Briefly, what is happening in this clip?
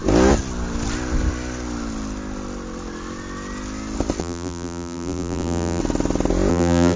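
Trials motorcycle engine being ridden along a trail: repeated short blips of throttle, the revs sweeping up and falling back.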